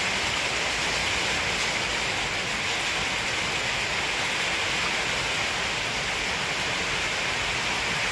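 Steady, even rushing noise with no breaks or distinct sounds, brightest in the upper-middle range, like heavy rain or running water.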